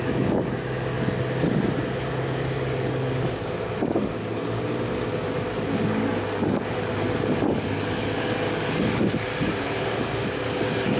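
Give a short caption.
Diesel engine of a CAT 320D hydraulic excavator running steadily under load with a held whine, as it digs and moves soil. About ten scattered knocks and clanks from the bucket working the dirt sound over it. A dump truck's diesel idles alongside.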